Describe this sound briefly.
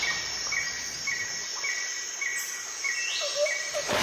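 Forest birds calling and singing, with runs of quick, evenly repeated chirps, over a steady high insect buzz.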